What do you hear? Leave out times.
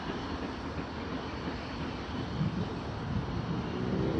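Bakerloo line 1972 Stock tube train pulling into the platform and braking to a stop.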